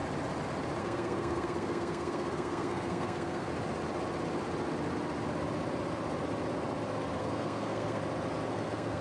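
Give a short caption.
Multi-head industrial embroidery machine stitching at high speed: a loud, steady, rapid mechanical clatter from its needle heads, with faint steady tones running through it.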